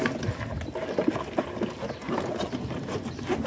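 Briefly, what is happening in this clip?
Goat herd in a pen feeding on dried corn cobs from a metal tray: irregular knocks and clicks throughout.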